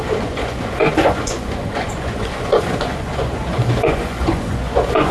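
Chef's knife slicing through a lemon on an end-grain wooden cutting board, the blade knocking sharply on the board with each cut, about five knocks spaced a second or so apart.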